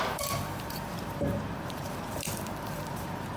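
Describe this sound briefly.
Whipped cream being spooned into a stainless steel bowl and folded into a cream-cheese mixture with a spatula: soft squelches and scattered light clicks of the utensil against the metal bowl.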